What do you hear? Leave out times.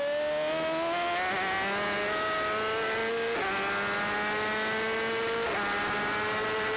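Onboard sound of a road-racing superbike's engine at race pace over rushing wind.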